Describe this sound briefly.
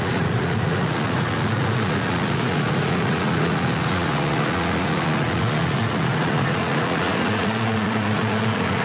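Heavy diesel engines of classic Caterpillar earthmoving machines (motor scrapers and a grader) running steadily as they work.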